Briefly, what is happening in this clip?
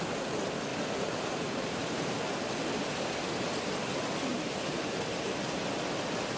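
Steady hubbub of a large, crowded exhibition hall, mixed with vintage O gauge three-rail tinplate model trains running on their track.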